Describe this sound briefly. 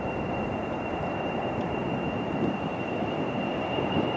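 The four Soloviev D-30KP turbofans of an Ilyushin Il-76TD running at takeoff power during the takeoff roll and lift-off.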